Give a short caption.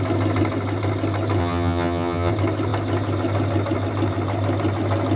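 Electric meat grinder running steadily with a loud hum, its auger forcing Orbeez water beads through the cutting plate.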